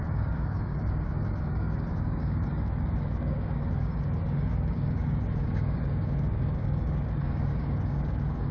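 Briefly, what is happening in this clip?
Heavy diesel engine of a semi truck idling steadily, with a low, even pulsing drone.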